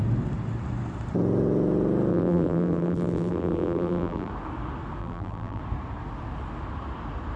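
A car engine running close by: a steady drone comes in suddenly about a second in and fades out some three seconds later, over a constant low traffic rumble.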